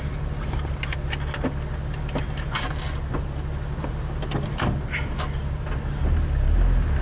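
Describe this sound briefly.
Off-road vehicle's engine running low and steady while driving slowly over rough dirt.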